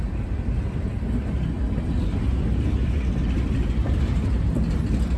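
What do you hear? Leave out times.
Covered hopper cars of a freight train rolling past close by.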